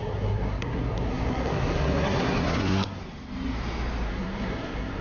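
Scania-chassis Caetano Levante 3 coach pulling away, its engine running low and steady. A loud hiss of air builds over about two seconds and cuts off sharply about three seconds in.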